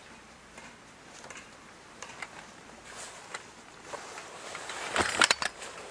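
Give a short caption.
Kirkham's Springbar tent's metal poles and stakes clinking and knocking together as they are pulled from the pole bag and laid down.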